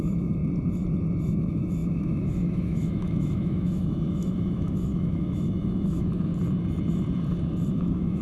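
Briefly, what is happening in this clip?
Underwater scooter (diver propulsion vehicle) running underwater, a steady loud hum with rushing water.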